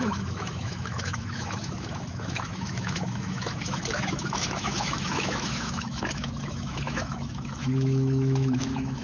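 Shallow seawater sloshing and trickling around rocks close to the microphone, with small splashes throughout. Near the end a steady low tone sounds once for under a second, the loudest thing heard.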